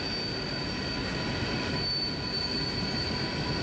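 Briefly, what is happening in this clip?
Empty Norfolk Southern gondola cars rolling through a curve, their wheel flanges squealing in a steady high-pitched tone over the rumble of the wheels on the rails; the squeal comes from the wheels grinding against the rail on the curve.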